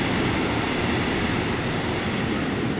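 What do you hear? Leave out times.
An E.484 electric locomotive (Bombardier TRAXX) hauling a container freight train through a station at speed.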